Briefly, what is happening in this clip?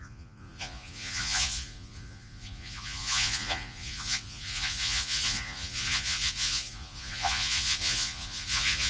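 Rice being washed by hand in a terracotta bowl of water: repeated sloshing and splashing as the hands rub and stir the grains.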